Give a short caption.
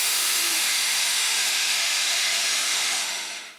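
Drill press running with its bit cutting into a metal plate, in two long runs.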